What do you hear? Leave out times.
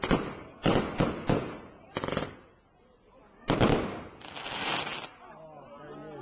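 Fireworks going off: a rapid, irregular run of sharp bangs and crackles.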